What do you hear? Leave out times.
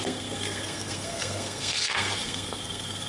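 Paper pages turned by hand.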